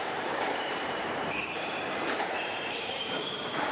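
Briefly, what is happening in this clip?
Squash rally: the ball is struck sharply by rackets and smacks off the front wall and the wooden floor again and again, with rubber-soled shoes squeaking on the court.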